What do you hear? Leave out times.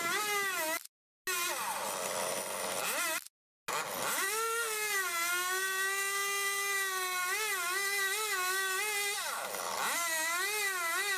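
Chainsaw cutting into a redwood trunk.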